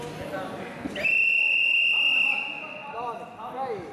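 Referee's whistle: one long, steady blast of a little over a second, halting the ground wrestling on the mat. Shouting voices come before and after it.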